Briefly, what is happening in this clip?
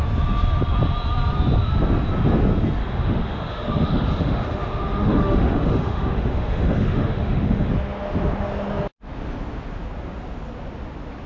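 Wind buffeting the camera microphone: a loud, uneven low rumble that comes in gusts.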